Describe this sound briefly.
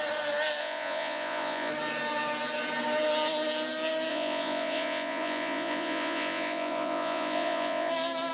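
Classic racing motorboat's engine running with a steady, buzzing note.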